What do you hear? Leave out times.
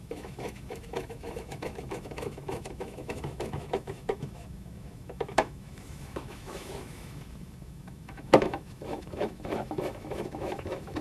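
Quarter-inch nut driver turning screws into a plastic ice container housing: a faint run of small, rapid clicks and scratches, with three sharper knocks spread through it.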